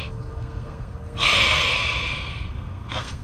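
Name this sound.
breathing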